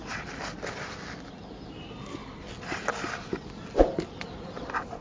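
Handfuls of dry grain feed (broken maize, wheat, rice bran) dropped by hand into a metal tin, rattling and rustling against the metal, with a few sharper clicks in the second half.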